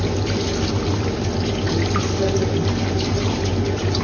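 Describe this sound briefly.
Kitchen tap running steadily into a stainless-steel sink, the stream splashing over lettuce leaves as they are rinsed one at a time and dropped into a bowl of water. A steady low hum runs underneath.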